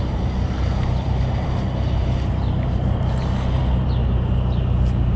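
Engine of an approaching vehicle running steadily as a low hum, growing slightly louder toward the end.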